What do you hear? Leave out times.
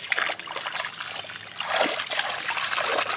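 Hands splashing and sloshing through shallow muddy water, groping in the mud for catfish.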